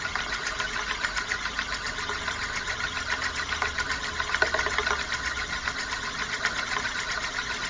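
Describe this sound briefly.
Euler's Disk, a heavy metal disk, spinning and rolling on its concave mirror base: a whirring rattle whose pulses come ever faster as the disk tilts lower and winds down.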